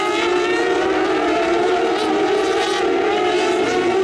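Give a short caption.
Several kartcross buggies' high-revving motorcycle-derived engines running together in a race, the overlapping engine notes rising and falling as the cars accelerate, lift and change gear.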